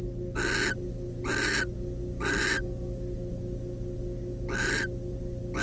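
Barn owl giving a run of short, rasping hisses (the snoring call), about one a second with a pause of nearly two seconds in the middle. A steady electrical hum runs underneath.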